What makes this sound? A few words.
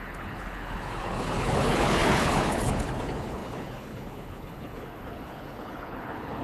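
noise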